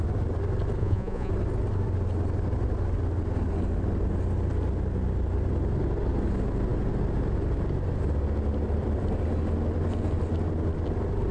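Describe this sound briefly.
Motorcycle engine running while riding slowly, with steady low noise.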